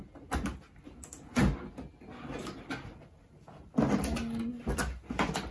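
Knocks and clatter of objects being handled. The loudest knock comes about one and a half seconds in, and more clatter follows near the end with a short hum-like tone.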